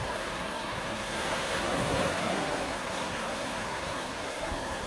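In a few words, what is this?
surf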